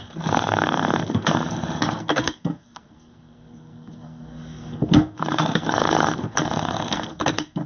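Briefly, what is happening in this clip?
Domestic sewing machine stitching a velcro strip onto a fabric collar in two short runs of rapid needle clatter.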